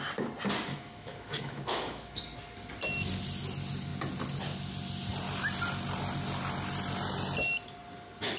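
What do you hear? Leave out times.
Hydrafacial machine's pump running with a steady hum and an airy hiss, started and stopped by short beeps from its touchscreen.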